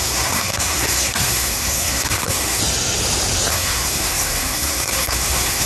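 A hand moving through low leafy plants: about half a dozen short, sharp snaps and rustles, scattered over a faint steady hiss.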